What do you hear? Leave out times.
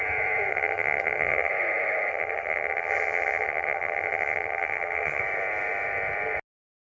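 Yaesu FT-817 shortwave transceiver's speaker on 17 m sideband putting out a steady buzzing noise with fixed tones, interference from a nearby plasma TV that swamps the band; a weak voice wavers faintly underneath.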